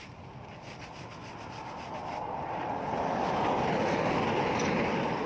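A car passing on the road, its tyre and engine noise swelling to a peak about four seconds in and then fading.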